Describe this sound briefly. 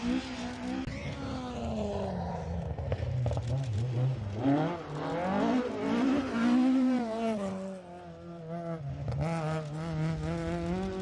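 Rally car engines revving hard past the microphone. The pitch climbs and drops again and again as the drivers change gear and lift off through the bends.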